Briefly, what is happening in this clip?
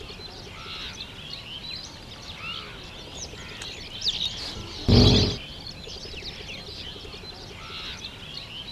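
Many small birds chirping steadily.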